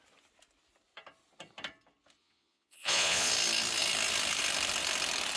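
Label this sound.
impact wrench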